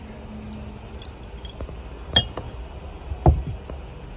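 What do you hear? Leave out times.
Tableware knocking on the table as baklava is served.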